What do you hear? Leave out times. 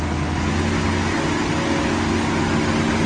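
Case CX225SR tracked excavator's diesel engine running steadily.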